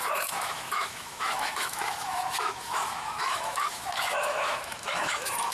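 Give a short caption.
Belgian Malinois barking and whining in excited, irregular bursts while playing tug.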